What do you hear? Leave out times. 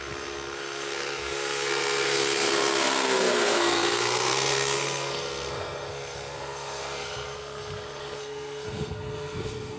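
Saito 180 four-stroke glow engine of a 1/5-scale Pica Waco model biplane in flight.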